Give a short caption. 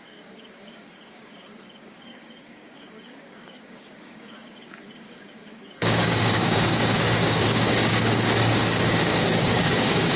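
Military transport helicopter's turbines and rotor heard from inside the cabin: a loud, steady drone with a few fixed whining tones.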